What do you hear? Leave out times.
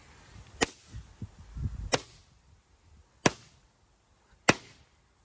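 An axe repeatedly striking a used metal diesel fuel filter canister lying on a steel sheet, in an attempt to split the canister open.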